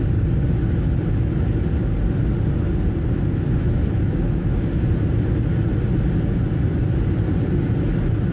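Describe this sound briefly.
Steady low road rumble inside a car cruising on a wet highway, from the tyres and engine.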